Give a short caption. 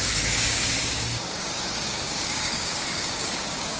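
Road traffic on a highway.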